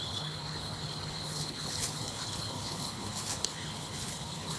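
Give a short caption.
Crickets trilling steadily.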